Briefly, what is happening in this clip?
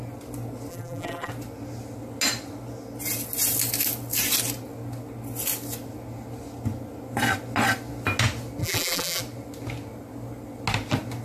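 Chef's knife slicing an onion on a plastic cutting board.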